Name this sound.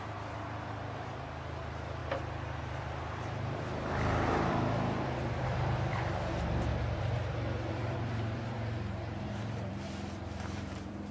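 tractor engine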